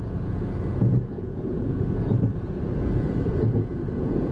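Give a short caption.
Cabin noise inside an X73500 diesel railcar on the move: a steady low rumble of the engine and wheels on the rails, with occasional short clicks and knocks.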